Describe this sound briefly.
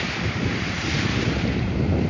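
Shallow sea surf washing and foaming around the waders, with wind buffeting the microphone.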